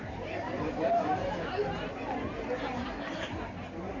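Background chatter: several people talking indistinctly, none of it close to the microphone.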